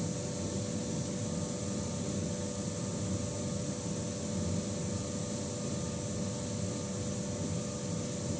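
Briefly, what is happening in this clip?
CNC metal spinning machine running, turning a sheet-metal fan impeller shroud blank while the forming roller works it: a steady, unchanging hum and whine with a high hiss.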